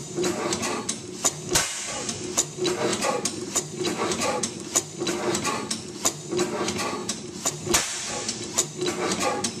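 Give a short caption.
15 HP St. Mary's sideshaft hit-and-miss gas engine running, with repeated sharp clacks from its drop-cam igniter and mechanical valve gear over a steady mechanical clatter.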